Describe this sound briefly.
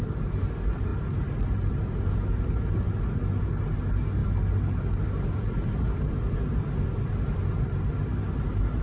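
A car's engine and road rumble.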